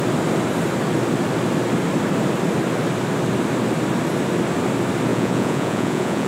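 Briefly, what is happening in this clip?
Steady, even rushing hiss with no distinct events, holding constant throughout.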